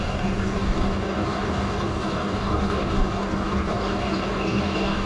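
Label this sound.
trolling motor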